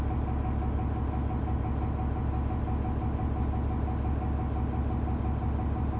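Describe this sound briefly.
Diesel bus engine, a Cummins ISC in a 2001 New Flyer D30LF, idling steadily, heard from inside the passenger cabin with a strong low hum.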